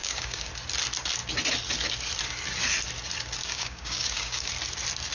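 Thin plastic zip-lock bags of diamond-painting drills crinkling and rustling in irregular crackles as they are handled and folded together.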